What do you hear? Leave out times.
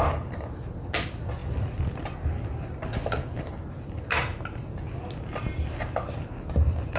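Wooden rolling pin knocking and clacking against a wooden rolling board as dough is rolled out thin: scattered light knocks, about a dozen, irregularly spaced, over faint room background.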